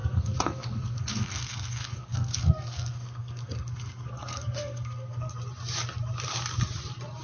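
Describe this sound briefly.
Close-up mouth sounds of chewing raw cucumber slices: wet crunching with many small clicks and crackles, over a steady low hum.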